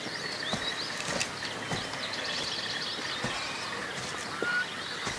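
Outdoor rural ambience of small birds chirping, with a few soft knocks spaced about a second apart.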